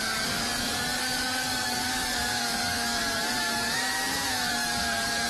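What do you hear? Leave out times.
GEPRC FPV quadcopter's brushless motors and propellers whining loudly at a steady pitch, heard close up from on board.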